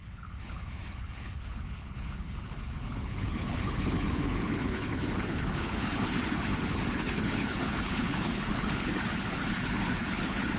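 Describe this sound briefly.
Pakistan Railways express train passing at close range at about 98 km/h, mostly its passenger coaches.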